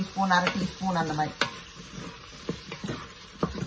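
A wooden spoon stirring vegetables as they fry in the steel inner pot of an electric pressure cooker, with a low sizzle and a few sharp clicks of the spoon against the pot.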